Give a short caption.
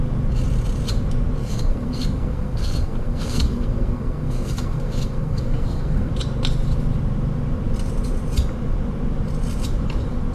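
Whittling knife slicing thin shavings off a basswood block: a run of short scraping cuts at an irregular pace, over a low steady hum.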